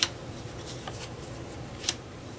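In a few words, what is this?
playing cards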